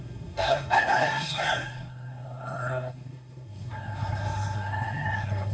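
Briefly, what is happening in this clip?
Kittens mewing, mixed with a rooster crowing.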